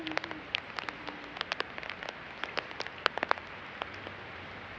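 Rain falling: a steady hiss with many sharp ticks of drops striking a nearby surface, the ticks dense at first and thinning out after about three and a half seconds.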